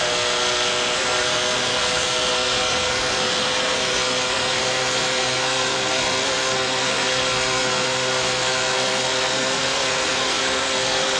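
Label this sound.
race car engine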